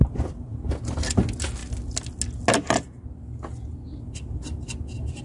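Clicks and knocks of a plastic air intake duct being handled and pushed onto the throttle body in the engine bay. The clicks come as scattered knocks at first and then as a quick run of small clicks near the end, over a low steady rumble.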